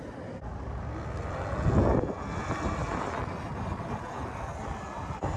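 Road traffic and wind rushing over the microphone while riding an electric bike beside a busy road; a vehicle passes with a swell of noise about one and a half seconds in, then a steady rush.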